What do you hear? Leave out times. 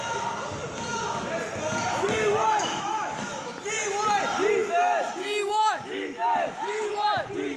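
Basketball game on a hardwood gym floor: many short sneaker squeaks as players cut and stop, the ball bouncing, and spectators' voices ringing in the large hall.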